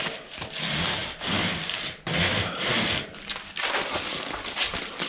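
Hands pressing and rubbing strips of reflective vapour-barrier foil onto metal drywall profiles: a series of scraping, crinkling strokes.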